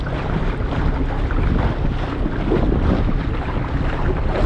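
Wind buffeting the microphone on a small boat, with choppy lake water splashing around the hull: a steady, loud rumble and wash.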